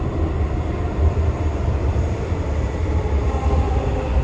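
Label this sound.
metro train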